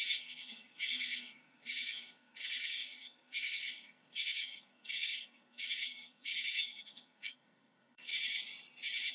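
Katydid calling: a high, rasping chirp, each made of several quick pulses, repeated about every three-quarters of a second, with one short break in the series about three-quarters of the way through.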